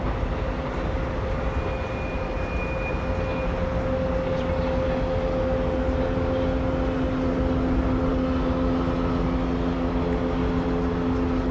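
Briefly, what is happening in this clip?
Diesel-hauled freight train rolling across a bridge: a steady rumble of wheels and cars.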